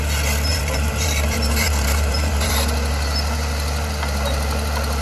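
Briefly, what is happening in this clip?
Heavy diesel engine of an earthmoving machine running steadily with a deep drone.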